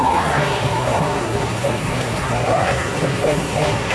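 Several people talking in the background, words unclear, over a steady low hum.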